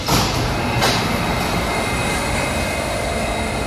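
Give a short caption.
Steady hum inside a stationary SMRT Thomson-East Coast Line CT251 metro train standing at a platform with its doors open, with a couple of faint constant whining tones.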